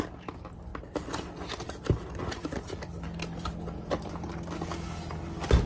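Handling of a diamond-painting kit box and its packaging: scattered small taps, clicks and rustles, with one louder knock near the end.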